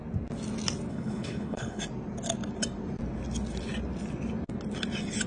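Hand food preparation on a large snail and its shell: a run of short, crisp clicks and snips at an uneven pace, over a steady low hum.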